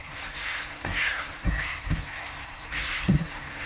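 A spoon stirring thick pepper sauce in a frying pan, scraping along the pan in repeated strokes about once a second, with a few low knocks against the pan.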